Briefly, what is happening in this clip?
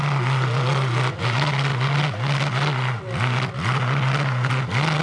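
Enduro dirt bike engine revving hard up a steep hill, the throttle opening and closing in repeated bursts.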